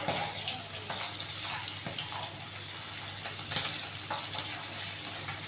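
Dried salted fish frying in oil in a nonstick pan: a steady sizzle with small crackles, and a few light clicks as chopsticks turn the pieces.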